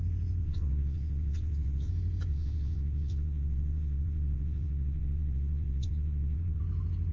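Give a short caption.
A steady low mechanical hum, like an engine running, with a few faint clicks scattered through it.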